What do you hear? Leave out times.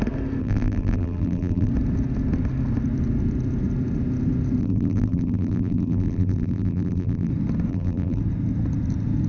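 A vehicle's engine running steadily while driving along a rough dirt track.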